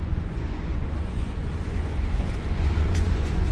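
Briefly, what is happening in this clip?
Steady low outdoor rumble with an even background hiss, broken by a few light clicks and rustles.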